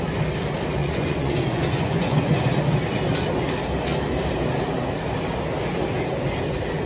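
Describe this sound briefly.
A long freight train of covered sliding-wall wagons rolling past at speed, steel wheels clacking rhythmically over rail joints.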